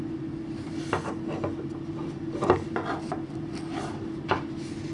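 Wooden knitting needles scraping and tapping against each other and the super chunky yarn as knit stitches are worked: a handful of short, soft scrapes and taps over a low steady hum.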